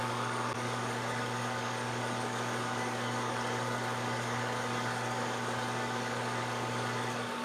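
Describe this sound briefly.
Metal lathe running steadily while the cutting tool takes a turning pass along a metal bar.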